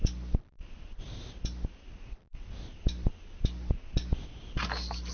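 A string of faint, irregular clicks, about ten over a few seconds, over a low steady electrical hum.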